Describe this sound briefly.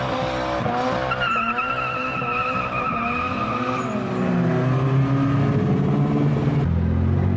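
Toyota Glanza V's 1.3 L 4E-FTE turbocharged four-cylinder revving up and down hard as the car accelerates away.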